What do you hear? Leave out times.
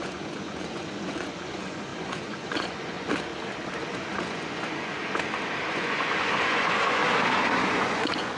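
Road traffic.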